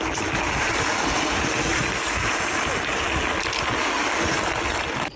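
Steady rushing noise of riding a bicycle on a gravel path: wind on the microphone and tyres rolling over gravel, with a few scattered ticks. It cuts off abruptly near the end.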